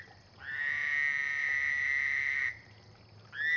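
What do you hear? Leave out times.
Male toads' breeding trills.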